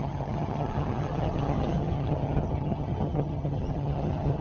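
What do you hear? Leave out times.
Wind buffeting the microphone of a rider swinging out on a giant chain swing ride at speed, a steady loud rumble.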